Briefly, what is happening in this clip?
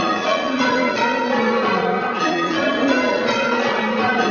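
A ring of church bells being rung full-circle in change ringing, the bells striking one after another in a steady, continuous rhythm, heard from the ringing chamber beneath them where the ropes are pulled.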